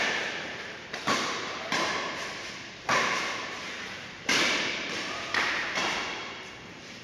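Badminton rally: sharp racket-on-shuttlecock hits about once a second, each echoing on in a large hall with corrugated metal walls.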